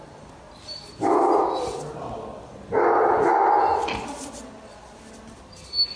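A dog barking three times with echo: one bark about half a second in, then two close together about two and a half seconds in.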